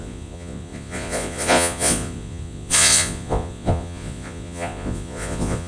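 Packing tape being peeled and torn off a cardboard shipping box by hand, with cardboard scraping and rustling in short bursts; a sharp rip about three seconds in is the loudest.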